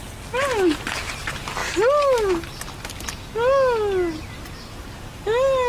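Baby macaque crying softly: four plaintive calls, each rising and then falling in pitch, about one every second and a half.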